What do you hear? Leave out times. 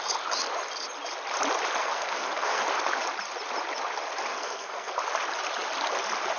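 Strong river current running through shallows: a steady hiss and splash of moving water.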